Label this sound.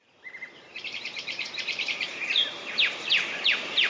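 bird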